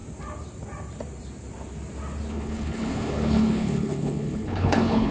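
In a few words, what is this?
hammer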